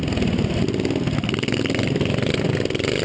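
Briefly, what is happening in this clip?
A small motorbike engine running hard under load, heard close from the rider's helmet, with its pitch dropping and climbing again several times as the throttle is eased and reopened. Wind noise on the microphone runs under it.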